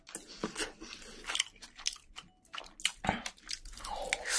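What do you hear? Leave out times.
Close-miked chewing and crunching of spicy braised seafood (haemul-jjim) with bean sprouts: rapid wet clicks and smacks.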